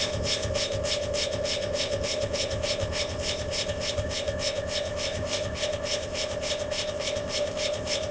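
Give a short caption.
CNC lathe cutting a large steel workpiece with a carbide turning insert under flood coolant.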